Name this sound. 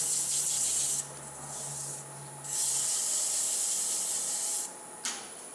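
lathe sanding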